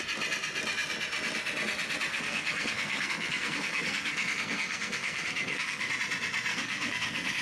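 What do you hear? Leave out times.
Bachmann Spectrum 4-8-2 Mountain model steam locomotive's onboard sound playing simulated steam running sounds while the train moves.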